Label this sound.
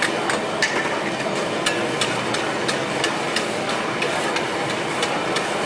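spatula on pan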